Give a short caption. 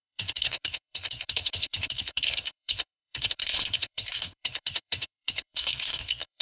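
Fast typing on a computer keyboard.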